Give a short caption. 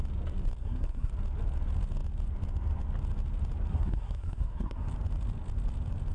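Car engine and road noise while driving: a steady low rumble.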